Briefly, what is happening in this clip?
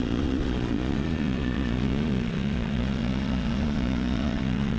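Onboard sound of a 2019 Aprilia Tuono's V4 engine running hard on track in third gear, over a steady rush of wind. Its pitch falls as the bike slows for corners and climbs again as it accelerates out, several times over.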